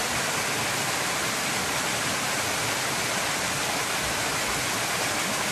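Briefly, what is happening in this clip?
Small waterfall cascading over rocks into a pool: a steady, even rush of falling and splashing water.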